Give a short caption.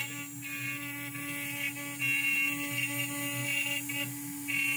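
DIY CNC router running a pocketing cut in a wooden board.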